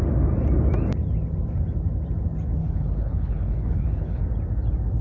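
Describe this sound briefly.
A low, steady rumble with birds chirping here and there over it.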